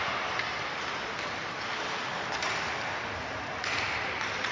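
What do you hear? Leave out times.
Ice hockey game sounds.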